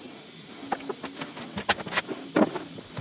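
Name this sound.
chuck adjustment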